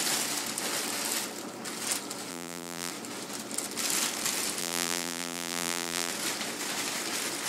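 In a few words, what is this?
plastic drape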